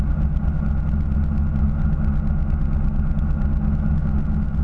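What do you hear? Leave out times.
Fishing boat's engine running steadily at low revs, a constant low hum that does not change.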